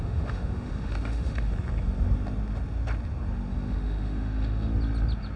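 Wind buffeting the phone's microphone in a loud low rumble, over a steady low hum, with a few light clicks.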